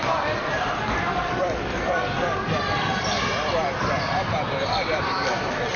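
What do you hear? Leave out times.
A basketball being dribbled on a hardwood gym floor, the bounces sounding among indistinct voices of players and spectators that carry through the hall.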